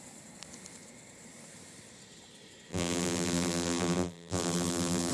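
Hot-air balloon's propane burner firing: a loud, steady roar that starts suddenly about two and a half seconds in, cuts out for a moment, then fires again for about another second and a half.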